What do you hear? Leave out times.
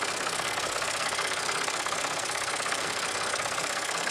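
1966 Ford 4000 tractor's three-cylinder diesel engine idling cold, with a steady diesel clatter heard close up at the intake hose.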